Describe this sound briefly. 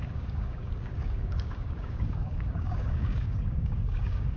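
Wind buffeting the microphone with a steady low rumble, with faint scattered ticks over it.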